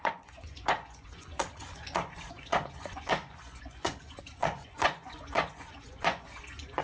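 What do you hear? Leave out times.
Kitchen knife chopping raw frog on a wooden chopping board.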